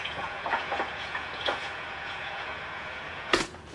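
Milk running and splashing out of a plastic gallon jug onto a tile floor, a steady wash of liquid noise. A sharp click comes near the end.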